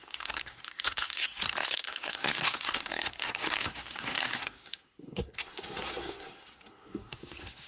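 Paper wrapper of a 1989 Donruss baseball card wax pack being torn open and crinkled by hand, a dense crackling for about five seconds, then softer rustling of the wrapper and cards.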